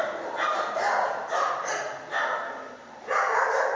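Dogs barking in a row of shelter kennels, a rapid run of barks several a second, easing off briefly about three seconds in and then starting again loudly.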